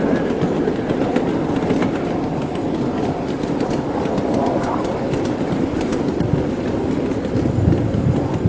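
Ride-on miniature railway train rolling along its track, a steady running rumble with scattered small clicks from the wheels on the rails.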